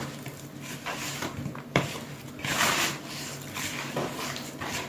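Hand squeezing and rubbing soft butter, sugar and ground-almond dough against a plastic mixing bowl, in a few soft swishing strokes, with one sharp click about two seconds in.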